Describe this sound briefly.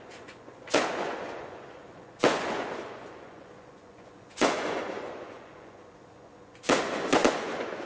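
Aerial fireworks bursting in a steady series.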